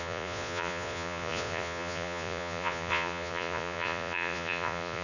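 Hot oil with spices sizzling steadily as diced red onion is scraped into it with a wooden spoon, with a scattering of sharp pops and clicks, most of them in the second half.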